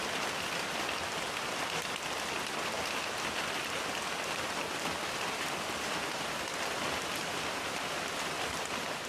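Steady rain falling, an even hiss sprinkled with the ticks of individual drops, some striking a metal pan lid. It fades down sharply at the very end.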